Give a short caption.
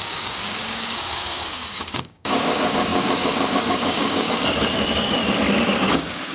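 Power drill spinning a 4¼-inch hole saw through the sheet-metal fender, a loud steady cutting noise.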